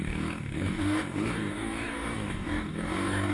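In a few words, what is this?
motorcycle engine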